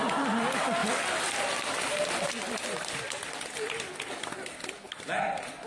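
Theatre audience clapping with crowd voices, the applause thinning out over a few seconds; a man's voice comes back in near the end.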